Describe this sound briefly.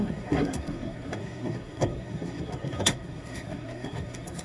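Irregular metallic clicks and knocks of a ratchet and socket being fitted and worked on the square fasteners of an industrial washer's brass water valve, over a steady low machine hum.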